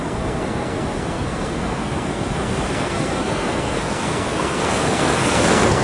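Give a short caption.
Ocean surf: a steady rush of water with about five waves breaking.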